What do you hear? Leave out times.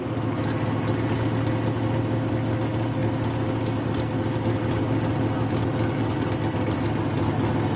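Pro Stock 4x4 pulling truck's engine at full throttle hauling the pulling sled.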